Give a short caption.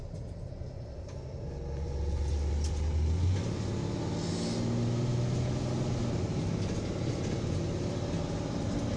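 A PACCAR diesel engine and road noise heard from inside a Peterbilt 337 truck cab while driving.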